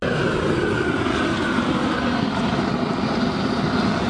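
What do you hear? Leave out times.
A pressure washer's engine running steadily, its pitch dipping and recovering a couple of times.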